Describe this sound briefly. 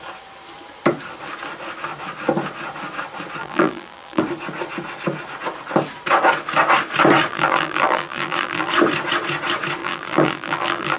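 Steel burnisher rod stroked along the edge of a thin steel card scraper, a rasping metal-on-metal rub in quick repeated strokes that come in bursts with short pauses, the plate giving a faint ring. It is the sound of turning a hook on the scraper's edge.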